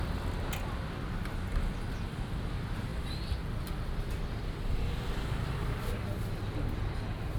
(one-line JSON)
{"title": "龍安黃昏市場, Taoyuan Dist. - Walking in the traditional market", "date": "2017-07-15 18:08:00", "description": "Walking in the traditional market, Traffic sound", "latitude": "24.99", "longitude": "121.28", "altitude": "102", "timezone": "Asia/Taipei"}